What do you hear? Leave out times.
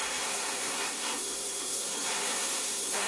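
Pressure washer running, its high-pressure spray hissing against a boat hull to strip off algae growth.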